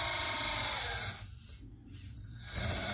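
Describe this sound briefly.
Hydraulic pump of a radio-controlled scale model bulldozer whining as the blade is raised, lowered and tilted. The high steady whine cuts out and starts again several times as the controls are released and moved again.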